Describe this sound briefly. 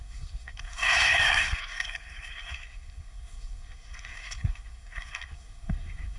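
Grass rustling and scraping right at the microphone as a small dog noses about in it.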